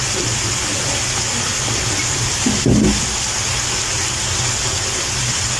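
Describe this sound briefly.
Shrimp and diced vegetables sizzling steadily in a frying pan while being stirred with a wooden spoon.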